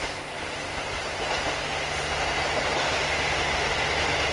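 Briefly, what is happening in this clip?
JR East KiYa E195 series rail-carrying diesel train passing on a curve: a low diesel engine drone swells as it approaches, and the wheels squeal high and click over the rail joints as it goes by. The drone runs on steadily after it has passed.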